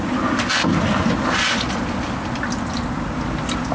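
Water poured onto a cloth laid over a person's face, splashing in two brief bursts about a second apart.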